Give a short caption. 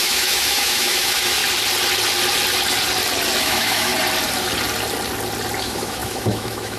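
Grated tomato pulp poured into a stainless steel pot of hot oil, hissing loudly the moment it lands and sizzling on while the hiss slowly dies away.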